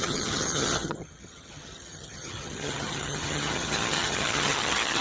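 Gusty storm wind rushing across the microphone. About half a second in, a sharp knock and the rush drops away, then the wind noise builds steadily again toward the end.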